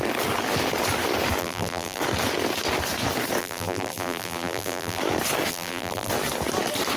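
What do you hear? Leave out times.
Horses walking along a dirt trail covered in dry fallen leaves: a steady, uneven patter of hoofbeats and leaf crunching.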